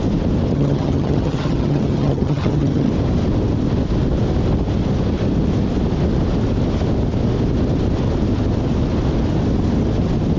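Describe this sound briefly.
Steady road noise of a car being driven: a constant low rumble of tyres and engine with a fainter hiss above it.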